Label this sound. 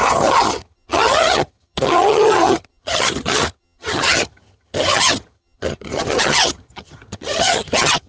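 zipper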